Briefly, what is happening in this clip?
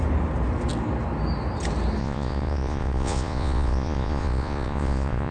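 Young ferret scratching and digging in the potting soil of a basil planter: soft scattered scrapes and ticks of soil, over a steady low hum.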